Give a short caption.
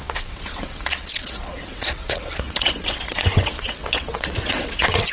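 Close-miked chewing and mouth sounds of a person eating biryani rice and naan dipped in butter chicken curry, with many sharp, short wet clicks and smacks.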